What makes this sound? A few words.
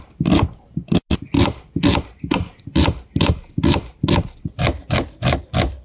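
knife chopping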